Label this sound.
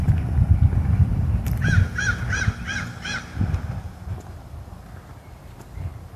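crow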